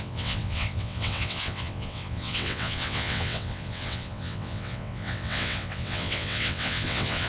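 Hand-dyed paper pages of a small handmade journal being leafed through by hand: rustling and crinkling paper with many sharp flicks and crackles as pages turn and fall.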